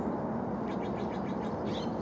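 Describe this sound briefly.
Steady outdoor background noise with a few faint, brief rustles and clicks; no bleats or voices.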